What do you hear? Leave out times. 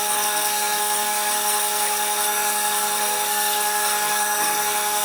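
PS134 Pro A/C refrigerant service machine running its refrigerant cleaning cycle: a steady mechanical hum made of several constant tones.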